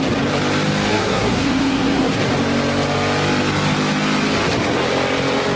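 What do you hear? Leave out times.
Eight-cylinder racing engine heard from inside the caged cabin, driven hard on a circuit: its pitch climbs through the gears, drops back at each shift, and falls off sharply a few times when it slows for corners.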